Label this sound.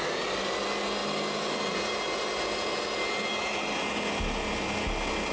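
electric blower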